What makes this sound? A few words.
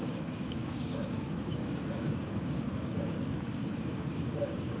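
insects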